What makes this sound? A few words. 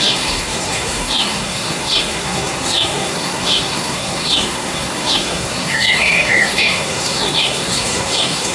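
bird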